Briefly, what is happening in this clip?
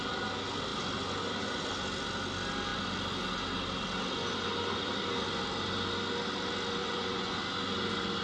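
Vermeer tracked stump grinder's engine running steadily while its cutter wheel works a tree stump.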